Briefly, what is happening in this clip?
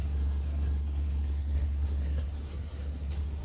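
Wind buffeting the microphone: a strong, uneven low rumble, with a few faint clicks.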